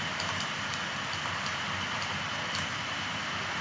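Steady hiss of background noise from the recording microphone, with a faint steady high tone. A few faint ticks are heard as a stylus writes on a pen tablet.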